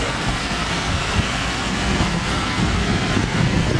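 Heavy rain pouring onto a flooded street, a steady rushing hiss. Near the end a motor scooter rides through the floodwater, its engine and splashing growing louder.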